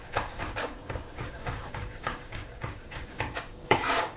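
Kitchen knife finely mincing chili pepper on a wooden cutting board: quick, light, rapid knocks of the blade on the wood. Near the end comes one louder, longer scrape as the blade drags across the board.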